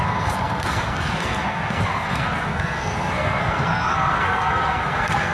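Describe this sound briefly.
Basketball bouncing on a hardwood gym floor during a game, with scattered sharp knocks from the ball and players' feet over steady chatter of voices.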